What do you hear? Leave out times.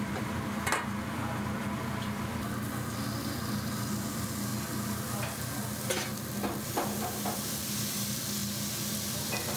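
Beef patties, shrimp and cheese sizzling on a flat-top griddle.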